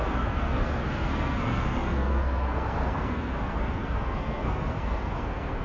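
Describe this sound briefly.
City street traffic: a steady low rumble of road vehicles, swelling and fading several times as vehicles pass close by.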